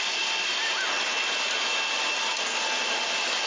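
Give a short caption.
Pedal boat's pedal crank and paddle drive working as it is pedalled: a steady mechanical whir and churn.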